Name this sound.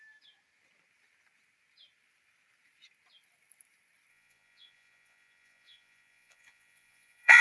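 rooster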